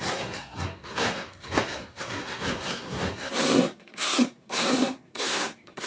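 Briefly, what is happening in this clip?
A hand scraping blade scraping a drywall wall, knocking bumps and loose joint compound off along a crack before repair.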